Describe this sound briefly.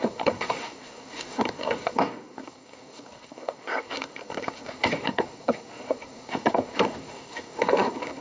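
A plastic pry tool working a plastic door trim piece loose from a 2001 Honda Civic's armrest: a scatter of small clicks and creaks as the clips give.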